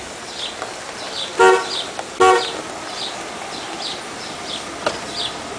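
Two short toots of a car horn, a little under a second apart. Faint high chirps repeat about twice a second throughout.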